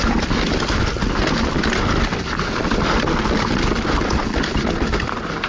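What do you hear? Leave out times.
Specialized Stumpjumper Evo Alloy mountain bike descending rocky, leaf-covered singletrack at speed: continuous tyre rumble and crunch over leaves and stones, with a steady run of small knocks and rattles from the bike over the rough ground.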